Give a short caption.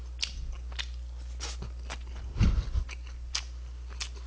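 Close-up eating sounds: scattered short clicks and wet mouth noises of chewing fried rice.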